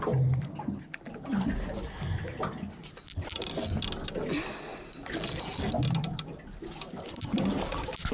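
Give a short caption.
Busy close-up handling noise while a fishing rod and spinning reel are worked on an aluminium boat: irregular knocks, clicks and rubbing, with muffled voices and wind in between.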